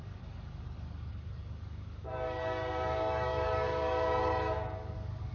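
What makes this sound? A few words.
train horn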